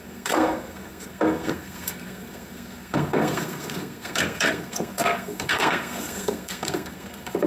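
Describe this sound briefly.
Irregular metal clicks, scrapes and knocks of a screwdriver prying the retaining clips on a car radio head unit's sheet-metal case, with the unit now and then knocking against a wooden table.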